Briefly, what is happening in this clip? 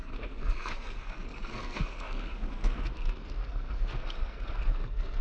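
Sea water sloshing and splashing around a surfboard, heard at the waterline, with wind buffeting the microphone and a few brief splashes.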